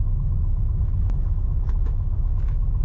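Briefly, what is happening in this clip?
Piper Cherokee Six's six-cylinder Lycoming engine running steadily at low power, a continuous low rumble heard inside the cabin, with a faint steady tone above it and a few light clicks.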